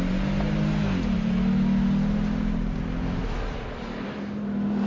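A vehicle engine running at a steady, loud pitch, with a slight shift in tone about a second in and the low rumble easing off after about four seconds.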